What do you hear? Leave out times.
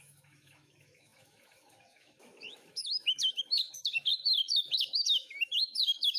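Lemon-bellied white-eye (kecial kuning) singing.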